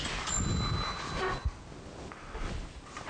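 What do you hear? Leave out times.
Workshop handling noise: scattered knocks and clinks.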